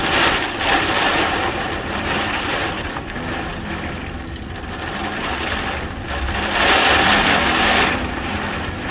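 Gusty storm wind and rain from a hurricane: a steady rushing that swells in gusts, about half a second in and again around six and a half to seven and a half seconds in.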